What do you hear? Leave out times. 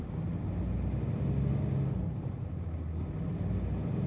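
1999 NovaBus RTS transit bus heard from on board, its Cummins ISC diesel engine running steadily.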